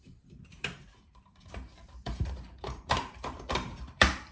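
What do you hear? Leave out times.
Clicks, taps and knocks of a cassette deck's casing and mechanism being handled and fitted back together by hand.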